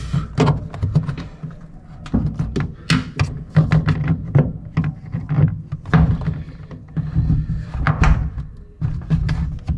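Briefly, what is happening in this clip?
Irregular knocks, clicks and thunks of hand tools and fingers against the plastic shock-absorber mount and frame under a front-loading washer, as the mounting peg of a shock absorber is worked loose.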